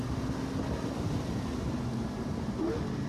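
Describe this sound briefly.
Porsche 718 Cayman GT4's flat-six engine heard from inside the car under hard track driving.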